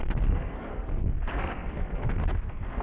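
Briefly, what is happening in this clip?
Mountain bike descending a dirt and gravel trail at speed: wind buffeting the helmet-camera microphone in a heavy rumble, with the rattle and knocks of tyres and bike over bumps and stones.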